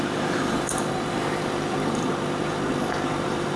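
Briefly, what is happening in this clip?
Steady low mechanical hum with several constant tones, and a couple of faint clicks.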